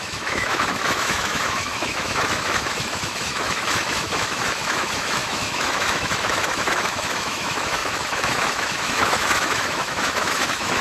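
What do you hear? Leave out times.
A moving passenger train running at speed alongside a loaded goods train of open steel wagons that passes close by on the next track: a steady rush of running noise full of rapid wheel clatter and rattling.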